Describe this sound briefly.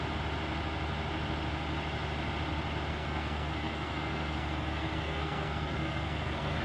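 MaxxForce 10 diesel engine of an International 7500 truck running at raised revs.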